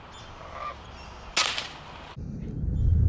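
A single sharp crack about halfway in with a short fading tail, typical of a scoped air rifle being fired, then a low rumble of wind or handling noise that builds near the end.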